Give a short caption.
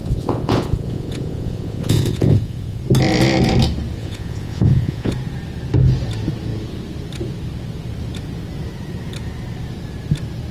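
Scattered soft knocks and clicks in a quiet room.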